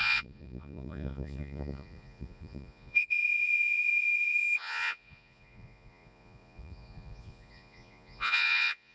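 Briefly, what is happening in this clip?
Harsh blue-and-gold macaw screeches, about six short ones spread through, alternating with loud, steady, high whistle blasts.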